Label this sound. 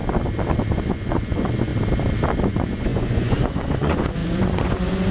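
drone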